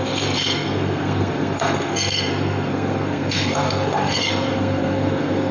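Metal spoons and forks clinking against plates, about ten light clinks scattered through, over a steady low hum.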